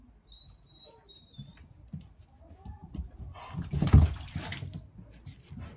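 A caracal pawing and dipping into a plastic kiddie pool after fish, water splashing in scattered slaps, with one big splash about four seconds in.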